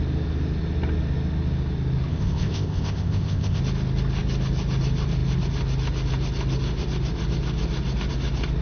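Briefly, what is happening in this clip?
Small hand brush scrubbing the aluminum transmission case around the weld joint, a scratchy rubbing that cleans the metal before TIG welding. Under it runs a steady low machine hum, the loudest sound throughout.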